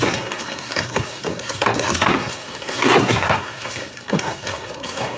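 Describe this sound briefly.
Beads from torn bead curtains clattering and scattering across a hard floor during a scuffle, with many small knocks.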